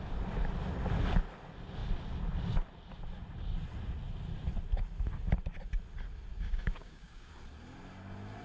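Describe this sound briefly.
Sea-Doo personal watercraft running across open sea, with heavy wind buffeting the microphone and water rushing under the hull.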